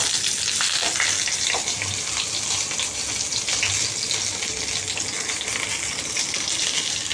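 Masala-stuffed whole brinjals frying in hot oil in a pan: a steady sizzling hiss with scattered small crackles.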